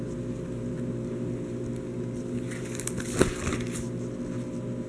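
Plastic binder page of trading-card sleeves being turned, a short crinkling rustle with a click about three seconds in, over a steady low electrical hum.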